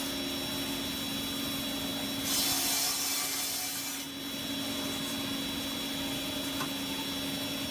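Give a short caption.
Woodmaster 1.7 m double-end cut-off saw running, its twin circular-saw motors giving a steady hum.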